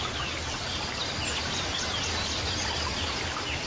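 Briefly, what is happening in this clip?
Forest ambience: many short, high bird chirps and calls scattered over a steady background hiss.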